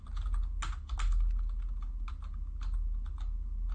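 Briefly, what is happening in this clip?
Typing on a computer keyboard: irregular keystrokes over a steady low hum.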